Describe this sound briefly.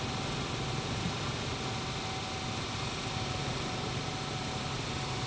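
1998 Ford Ranger's 4.0-litre OHV V6 idling steadily after a jump start, running on the battery alone because its failing alternator is not charging.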